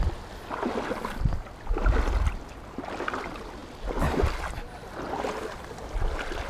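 Water sloshing and splashing as someone wades through shallow seawater over a rocky shore, swelling in surges about once a second.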